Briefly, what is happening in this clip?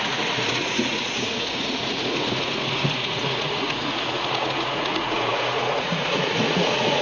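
Model train running along the track close to the microphone.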